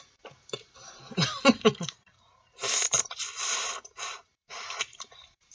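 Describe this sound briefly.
Close-miked mouth sounds of eating boiled artichoke: biting and scraping the flesh off with the teeth.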